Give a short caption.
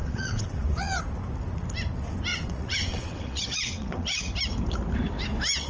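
Gulls calling.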